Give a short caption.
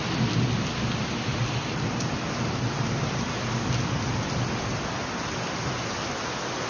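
Heavy rain falling steadily.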